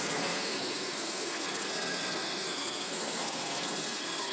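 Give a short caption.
MTT jet-turbine motorcycle running hard in a burnout.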